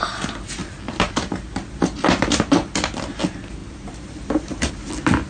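Hard plastic panels of a Build-A-Bear toy wardrobe clicking and knocking as they are handled and fitted together, a run of irregular sharp knocks.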